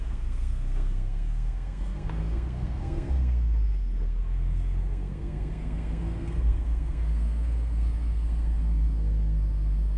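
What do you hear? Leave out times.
Mazda MX-5 Miata driving slowly with its top down: a steady low engine and road rumble.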